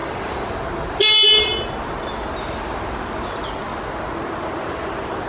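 A car horn sounds once, a short flat-pitched toot of about half a second, about a second in, over steady low outdoor background noise.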